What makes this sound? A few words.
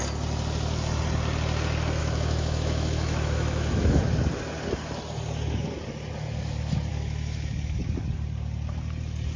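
engine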